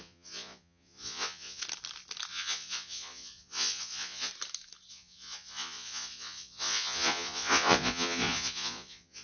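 Foil wrapper of a Panini Contenders football card pack crinkling and tearing as it is ripped open by hand. The crinkling is loudest in the last couple of seconds as the wrapper is peeled apart.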